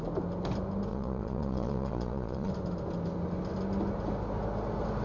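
Engine and road noise heard inside a moving vehicle's cabin at town speed: a steady low rumble with an engine note that climbs about half a second in, sags a little midway, then picks up again.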